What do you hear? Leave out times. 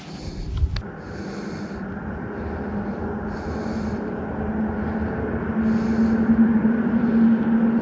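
Spinning reel being cranked steadily as a fish is reeled in.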